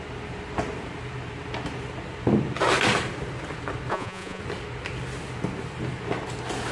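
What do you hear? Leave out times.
Cardboard graphics-card packaging being handled and opened, with scattered rustles, scuffs and light knocks of card against card.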